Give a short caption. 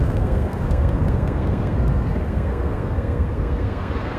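Outdoor ambient rumble.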